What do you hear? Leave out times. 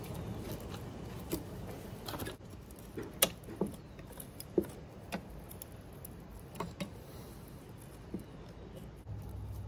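Steel pry bar tapped with a hammer into the seam of a Saab 9-3 2.8 alternator's case to split its halves apart.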